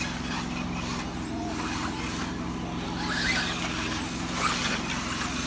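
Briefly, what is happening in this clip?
Radio-controlled four-wheel-drive race cars running on the track, their sound rising and falling as they pass, over a steady low hum.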